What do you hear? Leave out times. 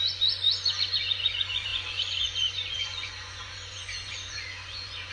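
Several songbirds singing at once, overlapping runs of quick chirps and trills that come and go throughout.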